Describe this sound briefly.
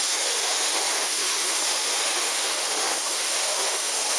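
Snowboard sliding and turning over packed snow.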